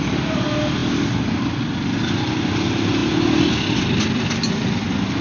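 An engine running steadily, a low even rumble.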